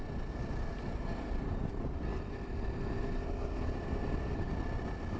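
Yezdi Adventure motorcycle's single-cylinder engine running steadily while riding on the road, under heavy wind rumble on the microphone.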